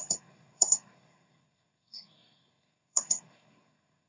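Computer mouse buttons clicking: three quick double clicks, spaced out, with quiet between them.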